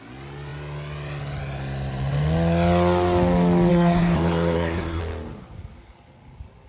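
Engine of a large radio-controlled Piper J3 Clipped Wing model (Valach 170) flying a low pass: the note grows louder, steps up in pitch about two seconds in, then falls in pitch as the plane goes by and fades out about five and a half seconds in.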